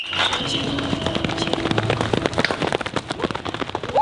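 Several sprinters driving out of starting blocks, their feet striking the rubber track in a rapid run of sharp footfalls. A short high whistle-like tone sounds right at the start, as the start signal.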